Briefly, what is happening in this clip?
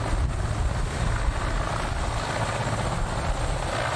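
Helicopter in flight, a loud steady drone of rotor and engine.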